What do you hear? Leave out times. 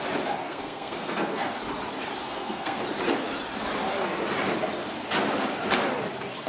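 A pack of RC short course trucks racing, their running drowned in a steady dense noise. Several sharp knocks stand out as trucks land jumps and hit the track.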